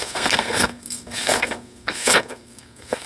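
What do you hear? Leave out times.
Irregular rustling and handling noises close to the microphone.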